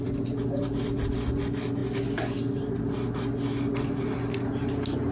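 Pencil scratching on paper as lines are drawn, with a few faint ticks, over a steady low hum.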